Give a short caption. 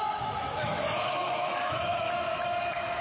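Basketball game on a hardwood gym court: the ball bouncing as players dribble, with voices of players and coaches calling out, echoing in the large hall.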